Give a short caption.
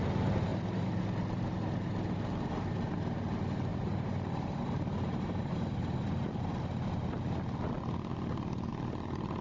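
Steady low rumble of road, tyre and engine noise heard inside a moving car's cabin.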